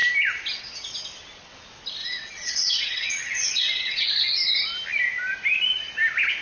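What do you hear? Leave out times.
Songbirds chirping and calling, many short quick notes overlapping in clusters that come and go.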